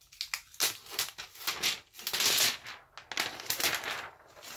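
Clear plastic wrap being peeled off a new laptop: irregular crinkling and crackling, with a sharp snap about a second in and a longer rustle about halfway through.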